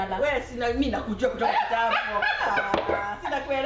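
Women talking in conversation, one voice following another without a break.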